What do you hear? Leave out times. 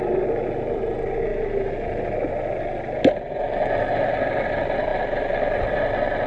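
Muffled, steady mechanical drone and water hiss picked up through an underwater camera housing as it moves over the riverbed, with a few sharp knocks.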